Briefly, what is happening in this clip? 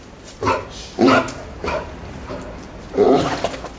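Basset hound giving short, excited barks at irregular intervals.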